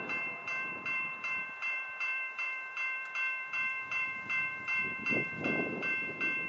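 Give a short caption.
Level-crossing warning bell ringing steadily as the signal activates, while an approaching freight locomotive's horn sounds from a distance.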